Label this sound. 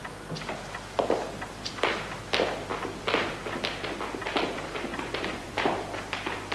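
footsteps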